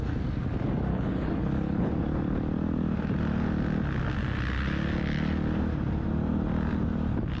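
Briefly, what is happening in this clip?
Motocross bike engine running hard, its revs rising and falling as it is ridden around a dirt track, heard close up from on board the bike.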